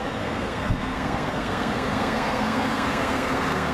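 Steady road-vehicle noise: a low engine hum under a dense hiss, with one short knock about a second in.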